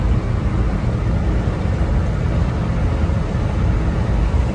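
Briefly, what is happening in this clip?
A car driving, heard from inside the cabin.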